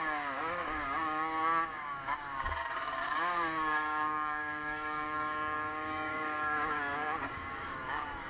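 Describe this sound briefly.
Motocross bike engine under race load, revving up and falling away again and again, with stretches held at steady high revs.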